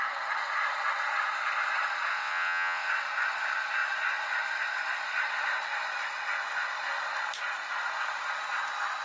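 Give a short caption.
Blackstone HOn3 model freight train hauled by a K-27 steam locomotive running along the layout track: a steady rolling, rattling noise.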